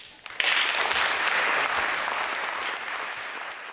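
Audience applause breaks out about half a second in, then holds and slowly tapers off.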